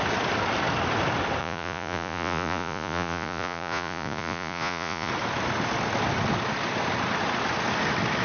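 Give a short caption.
Engines of a procession of vintage tractors, red Massey Fergusons and blue Fordson Majors, running at low road speed as they drive past one after another, each swelling as it comes close.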